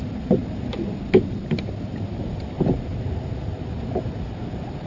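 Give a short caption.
A bass boat on the water.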